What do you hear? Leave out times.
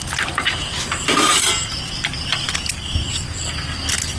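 Water sloshing and trickling in a basin of live blue crabs as gloved hands lift and handle them, with a few sharp clicks of shell and scissors. A steady pulsing insect chirp runs behind.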